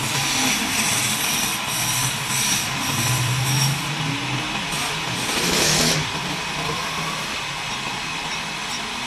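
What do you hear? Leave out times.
Wood lathe running with a steady hum while a hand-held turning chisel cuts a spinning wooden chair leg.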